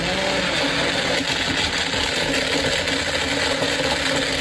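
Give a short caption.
Car on the move: steady engine hum and road noise, starting abruptly.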